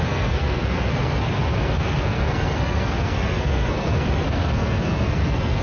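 Loud, steady rush of the Teesta River in flash flood: a torrent of muddy floodwater churning past at full spate.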